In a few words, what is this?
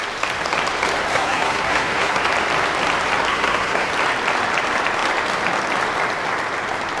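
applause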